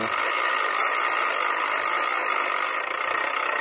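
BeanBoozled plastic spinner wheel spinning, giving a steady rattling whir that carries on without a break until the wheel settles on a flavour.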